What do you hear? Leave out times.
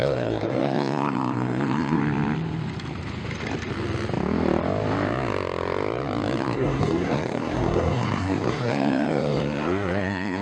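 Motocross bikes racing on a dirt track, their engines revving up and falling back over and over as riders accelerate and ease off.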